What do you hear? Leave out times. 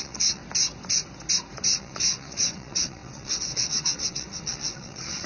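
Felt-tip marker rubbing back and forth on paper, colouring in an area.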